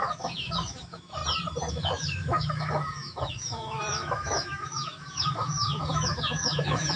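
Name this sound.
chicken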